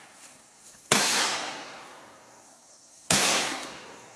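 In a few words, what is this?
gunshot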